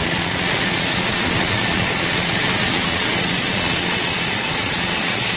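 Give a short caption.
Steady, loud noise of an industrial dust extraction plant running, its extraction fans and inverter-driven trailer fan going.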